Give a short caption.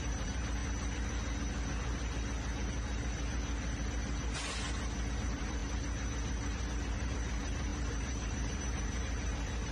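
Steady low hum of the halted train's diesel locomotive idling.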